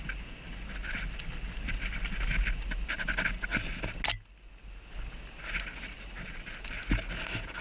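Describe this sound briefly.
Mountain bike riding over a dirt trail, heard from a helmet-mounted GoPro: steady wind rumble on the microphone with tyre crunch and irregular clicks and rattles from the bike.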